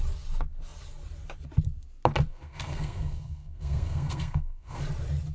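A hand-held burnishing tool rubbed firmly back and forth over an adhesive paper construction strip on a chipboard box, pressing the strip down along the seam. A low, uneven rumble runs under the rubbing, with a few sharp knocks.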